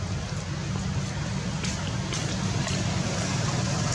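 Low, steady motor-vehicle engine rumble, slowly growing louder near the end, with a few light clicks.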